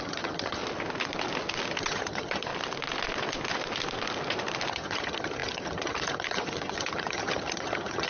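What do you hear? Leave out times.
Wood fire burning in a fireplace.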